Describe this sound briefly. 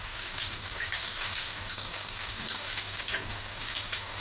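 Batter-coated boiled eggs deep-frying in hot oil.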